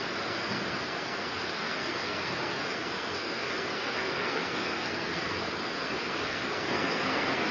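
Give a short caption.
Outdoor waterside ambience.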